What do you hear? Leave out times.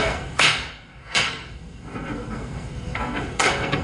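Bent metal rods clinking and knocking as they are handled and laid down on a metal workbench. The knocks come irregularly, a dozen or so sharp ones spread across the stretch.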